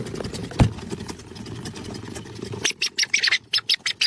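Low engine rumble of a car, heard from inside the cabin, with a single thump a little under a second in. From about three seconds in an animal gives a rapid run of short, high squeaks, about five a second.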